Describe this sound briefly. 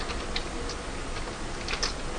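Computer keyboard typing: a string of irregular key clicks as a short line of text is typed, over a faint steady hum.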